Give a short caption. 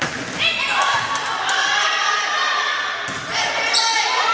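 Volleyball play in an echoing gym: a series of sharp ball hits from the serve and the rally. Players and spectators shout and cheer throughout.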